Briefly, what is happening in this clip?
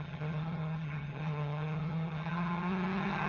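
Race-prepared hot hatchback's engine heard from inside the cabin on a fast warm-up lap, its note rising and falling over and over as the driver accelerates and lifts through the corners, over a steady haze of road and wind noise.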